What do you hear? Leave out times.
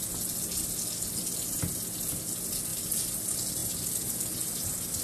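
Kitchen sink faucet running, a steady stream of water splashing into the sink.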